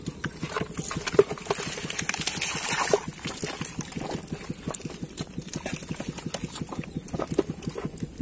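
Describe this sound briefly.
Hands squelching and scooping through wet mud and muddy water in a hole, with scattered sloshes and splashes, over a steady rapid throbbing underneath.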